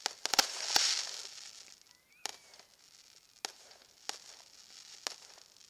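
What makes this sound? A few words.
fireworks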